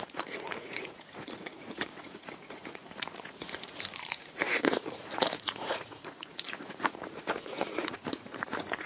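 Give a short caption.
Close-miked chewing and mouth sounds of a person eating rfissa, shredded flatbread with chicken and lentils, by hand.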